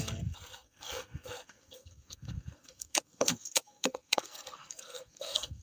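Goat being milked by hand: thin jets of milk squirting into a plastic container in short, irregular spurts, several a second.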